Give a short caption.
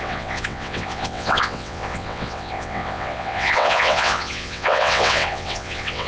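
Bathwater dripping and sloshing in a tub.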